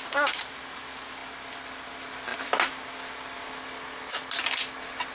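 Scattered small metal clicks and taps of a vernier caliper being set against a turbocharger's compressor wheel and the part being handled: a few clicks at the start, one sharp click about halfway through, and a quick run of clicks near the end, over a faint steady hum.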